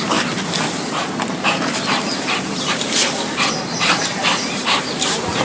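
An American Pit Bull Terrier panting: quick, noisy breaths about two or three a second.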